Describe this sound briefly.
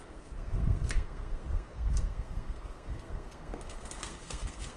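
Craft cards and paper being handled and laid down on a plastic sleeve.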